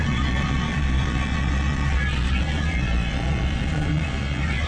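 Electric hair clipper running with a steady buzz.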